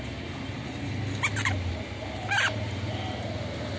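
A chicken giving short, high squawks as it is being slaughtered with a knife. Two come close together about one and a half seconds in, and one more a second later.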